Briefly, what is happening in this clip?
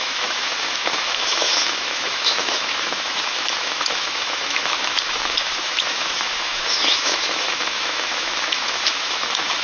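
Light rain pattering on foliage: a faint, steady hiss with scattered sharp ticks.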